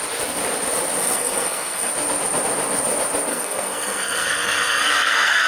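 A bundle of spiky metal pieces rubbed and scraped over a drum head, a continuous rough scratching hiss with a faint steady high ringing above it. About four seconds in, a louder hiss swells up, peaks, and eases off near the end.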